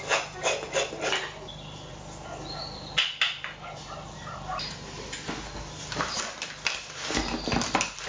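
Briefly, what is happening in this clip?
Small metal discs clicking and clinking against each other as they are handled and pressed into place, in a series of quick sharp clicks.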